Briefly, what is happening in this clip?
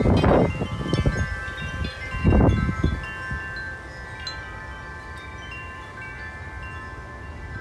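Large tubular wind chime clanging and ringing in strong storm gusts, its tubes struck again and again so that several tones overlap.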